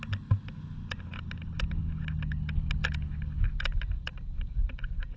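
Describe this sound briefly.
Four-wheel-drive vehicle driving along a soft sand track. The engine rumbles.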